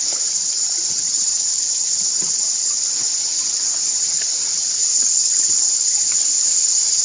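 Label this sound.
cicadas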